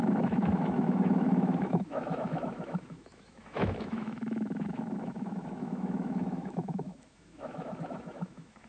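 Sleeping elephant snoring: a low, raspy, rapidly pulsing sound in stretches of one to three seconds, broken by short pauses. A single sharp click comes about three and a half seconds in.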